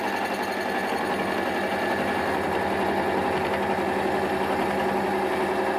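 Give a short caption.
Milling machine running a slitting saw through aluminium bar stock, cutting a slot.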